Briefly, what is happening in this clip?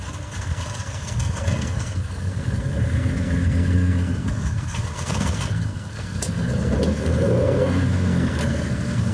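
Classic Nissan Skyline C110 'Kenmeri' engine revving up and easing off several times as the car drives through a lot.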